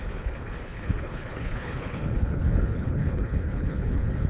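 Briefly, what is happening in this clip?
Wind buffeting the microphone of a camera riding on a bicycle, over road traffic.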